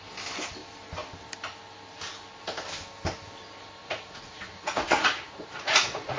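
Irregular light clicks, taps and short scuffs of handling and movement in a small room, growing busier and louder near the end.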